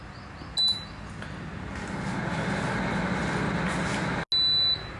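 Air fryer's touch panel beeping once, then its fan starting up and building into a steady whir of circulating hot air. After an abrupt cut, a long beep from the fryer signals the end of cooking.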